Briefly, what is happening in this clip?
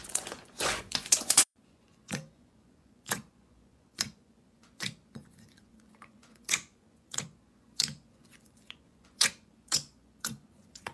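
Slime squished by hands: dense crunchy crackling and crinkling as the dried, cracked crust of iceberg slime and other slime is pressed.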